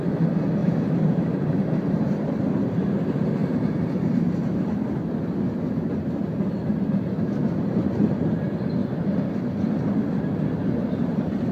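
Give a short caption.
Freight cars of a mixed manifest train rolling past.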